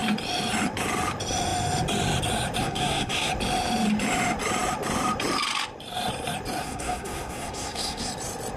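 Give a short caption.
A wood lathe running while a gouge cuts into the spinning wooden blank: a continuous scraping, shaving noise over a steady motor hum.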